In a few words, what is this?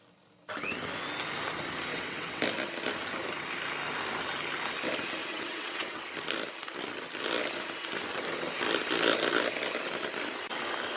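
hand mixer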